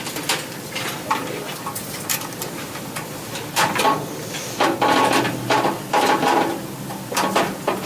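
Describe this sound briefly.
Screwdriver driving the screws that hold a motherboard down onto the standoffs of a computer case.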